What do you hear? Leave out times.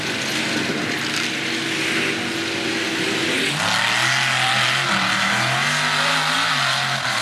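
Lifted mud-bog trucks' engines revving hard as they plow through deep mud.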